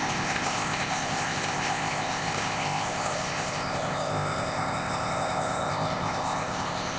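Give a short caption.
Small single-cylinder stationary engine running steadily under load, driving a grinder that is milling black soldier fly maggots into paste.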